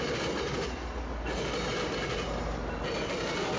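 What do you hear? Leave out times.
Freight cars rolling over a railroad diamond crossing.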